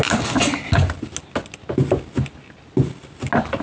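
Hands handling a paper tissue on a tabletop: a string of irregular light knocks and rustles, the sharpest about a second in.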